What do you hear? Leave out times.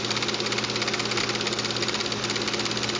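Film projector running steadily: an even mechanical whir with a rapid, regular clatter from the film transport.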